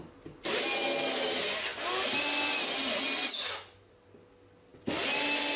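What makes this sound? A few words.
power drill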